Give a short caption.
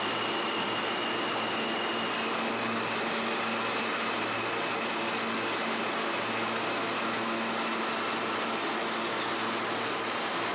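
R160 subway train pulling out of the station and running off into the tunnel, a steady rumble with a thin high-pitched whine that comes and goes.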